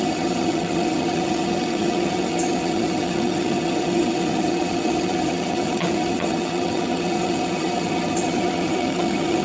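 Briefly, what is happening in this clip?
Steady mechanical hum with a stack of steady overtones, and a few light knocks and clicks of PVC pipe and fittings being handled.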